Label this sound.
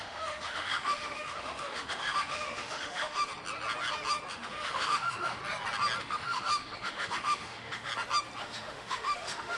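bird flock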